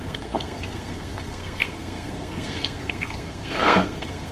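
A person chewing soft, chewy rice cakes (tteokbokki) with melted cheese, mouth closed: faint wet mouth sounds and small clicks, with a louder short sound about four seconds in.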